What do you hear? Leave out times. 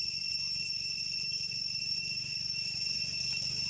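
Insect chorus droning in a steady, unbroken high pitch, with a low rumble underneath.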